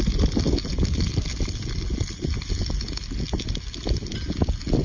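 Wind buffeting the microphone: a loud, gusty low rumble that swells and eases throughout.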